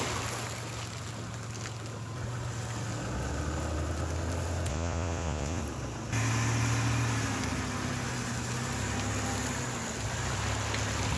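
SUV engine running at low speed while it tows a boat trailer on a wet launch ramp, a steady low hum that changes suddenly about six seconds in.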